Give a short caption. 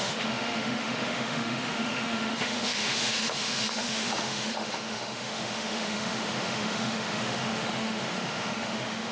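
A gas wok burner running steadily under oil and sauce sizzling in a carbon-steel wok while mapo tofu cooks. A steel ladle clinks and scrapes against the wok, and the sizzling flares up louder a few times.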